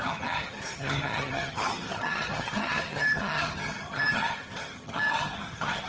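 Heavy, rapid panting from a person exerting himself in a high-intensity cardio interval, about two breaths a second. From a little past two seconds in, an interval timer beeps once a second, counting down the last seconds of the work period.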